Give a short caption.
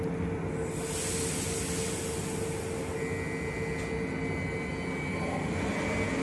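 Metro-North M8 electric multiple-unit train pulling out of the station.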